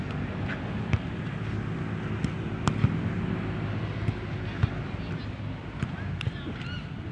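Outdoor walking ambience: a steady wash of background noise with a faint low hum, scattered sharp clicks and knocks, and a few short high chirps about six and a half seconds in.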